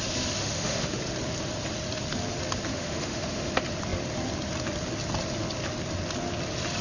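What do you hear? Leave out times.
Ground pork sizzling in a wok over a gas burner, under a steady rushing noise.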